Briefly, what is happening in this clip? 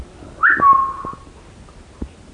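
Alexandrine parakeets whistling: a short rising call.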